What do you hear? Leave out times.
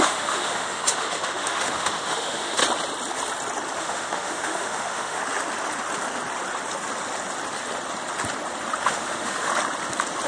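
Small forest creek running over rocks, a steady rush of water.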